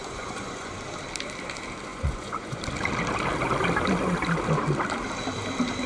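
Underwater ambience picked up by a diver's camera: a steady watery hiss with scattered clicks and crackles, and a short run of low pulses about three and a half seconds in.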